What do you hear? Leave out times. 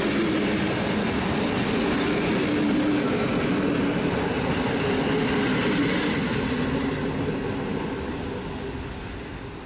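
PKP Intercity passenger coaches rolling past at close range.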